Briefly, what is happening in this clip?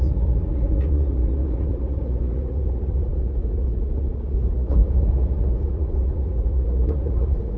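Neoplan Tourliner coach's diesel engine and road rumble heard from inside the passenger cabin while under way.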